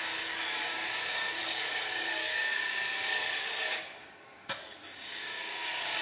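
Wood lathe turning a wooden blank while a hand-held turning tool shaves it, a steady scraping hiss of the cut as the shoulders left from roughing are smoothed off. The cut stops briefly a little after three and a half seconds in, with a short click, then picks up again.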